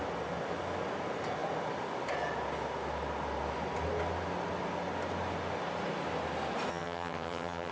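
Steady rumble and hum of a running plastic extrusion laminating line, with a single light click about two and a half seconds in.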